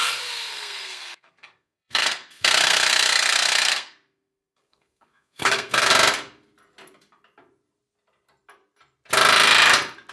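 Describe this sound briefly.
Large angle grinder with a cutoff wheel cutting steel on a truck frame bracket in two long cuts, with a brief stop between them.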